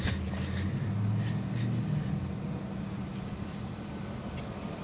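A vehicle engine running with a low, steady hum that swells slightly about a second in, under faint soft swishes of a microfiber towel wiping a car's plastic bumper.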